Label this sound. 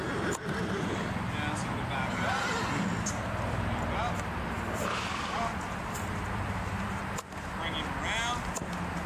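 horse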